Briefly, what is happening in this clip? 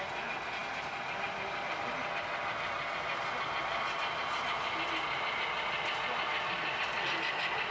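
Model diesel locomotives running past on a layout, giving a steady diesel-engine running sound.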